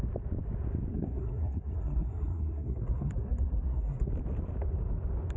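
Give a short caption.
Wind buffeting the microphone on the move, a steady low rumble with a few faint ticks.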